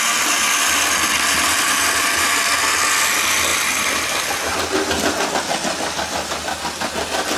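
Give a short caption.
Toy Lego train running on blue plastic track.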